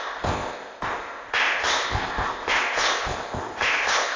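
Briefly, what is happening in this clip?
Tap shoes on a wooden floor beating out cramp rolls, each a quick cluster of four taps (ball, ball, heel, heel), in a steady rhythm that alternates between slow cramp rolls on quarter notes and fast ones on eighth notes.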